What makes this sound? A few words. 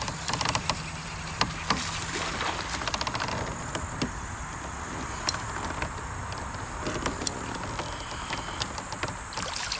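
fish splash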